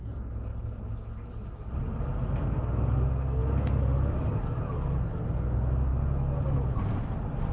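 Mercedes-Benz Conecto LF city bus's OM926LA diesel engine with its ZF 6HP502 automatic gearbox, heard from inside the bus: the engine pulls harder from about one and a half seconds in as the bus accelerates, with a rising whine over the rumble, and eases back shortly before the end.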